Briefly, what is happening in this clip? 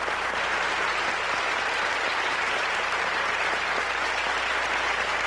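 Audience applauding with steady clapping.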